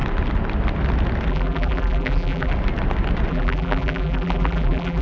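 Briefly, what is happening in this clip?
Steady rain falling on a street, a dense patter of close drops ticking on surfaces, over a continuous low rumble.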